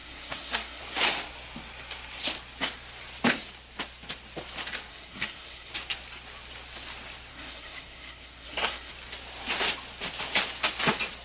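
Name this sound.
rustling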